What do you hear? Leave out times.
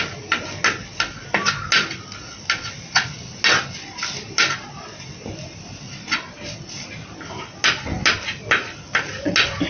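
A metal spatula and knife clatter and scrape against an iron tawa as chicken is stir-fried, giving an irregular run of sharp clicks and taps.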